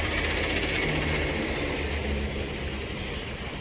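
Heavy vehicle engine running with a steady low rumble.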